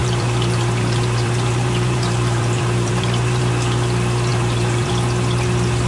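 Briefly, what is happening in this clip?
Aquarium filter running: water trickling and splashing steadily over a constant low pump hum.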